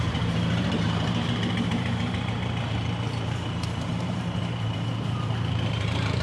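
A motor vehicle engine idling steadily, with light clicks over it.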